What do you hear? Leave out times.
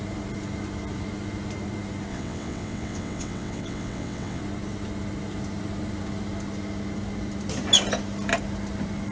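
Vitronics Soltec Zeva selective soldering machine running with a steady mechanical hum.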